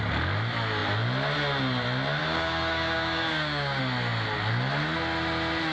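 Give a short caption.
Honda motorcycle's liquid-cooled single-cylinder engine running on test after its radiator was cleaned.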